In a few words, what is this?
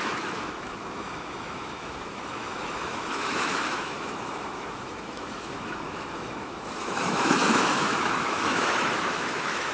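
ocean waves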